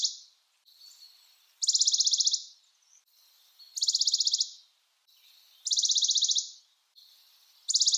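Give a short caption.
Western Bonelli's warbler singing.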